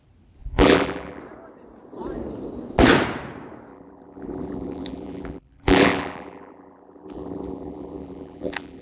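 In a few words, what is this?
gunfire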